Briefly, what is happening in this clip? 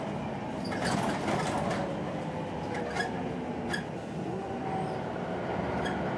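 Ride noise inside a Volvo B10M single-deck bus on the move: its mid-mounted six-cylinder diesel and driveline whine under a steady rumble, while the body and fittings rattle and click several times.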